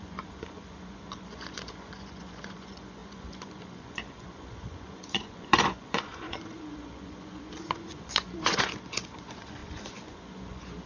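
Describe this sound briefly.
Colouring on paper with wax crayons: scattered scratchy strokes, taps and clicks as the crayons are worked and picked up or set down on the table.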